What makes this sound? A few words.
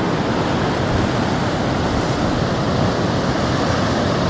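ocean surf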